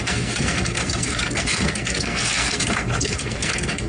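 Aluminium foil crinkling in a series of short bursts as hands press and fold the foil lining up around the sides of a baking pan.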